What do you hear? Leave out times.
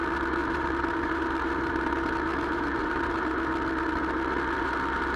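Motorcycle engine running steadily at an even cruising speed, with a constant pitch throughout.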